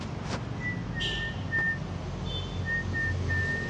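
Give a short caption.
A person whistling a slow tune of short notes that wander up and down in pitch, over a steady low rumble.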